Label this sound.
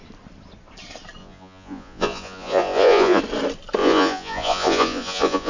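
rice pouring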